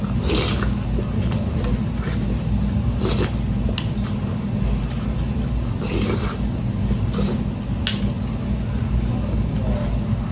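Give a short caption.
Metal ladle and spoon clinking now and then against ceramic bowls as broth is ladled and poured from a large bowl into a small one, over a steady low hum.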